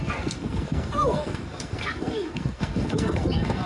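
Children bouncing on trampoline mats: repeated soft thuds of feet and bodies landing, with children's high voices calling out between them.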